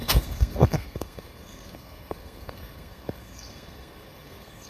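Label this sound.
bird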